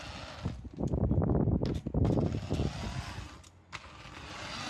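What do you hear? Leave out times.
Electric drill turning the input shaft of a homemade PVC gearbox, spinning the wheels of an RC motor grader's tandem drive in several runs. The drill motor speeds up and slows down each time, with a whine that rises and falls.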